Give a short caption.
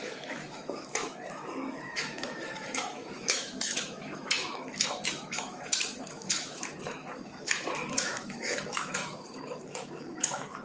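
Close-up eating sounds of two people eating saucy braised pork ribs by hand: wet chewing and lip smacks, with fingers pulling meat off the bones. Many short, irregular smacks and clicks.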